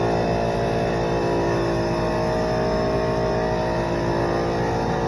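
A 21-gallon air compressor running steadily with a constant hum, under the hiss of a SprayIt R500 LVLP gravity-feed spray gun spraying paint.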